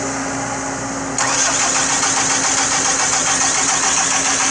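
Diesel engine of a Cat 313D2 excavator running with a steady hum; about a second in, a loud, rapid, even clatter comes in suddenly.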